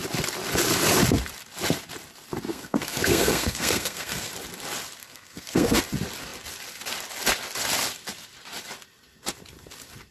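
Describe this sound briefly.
A taped cardboard box being pulled open by force.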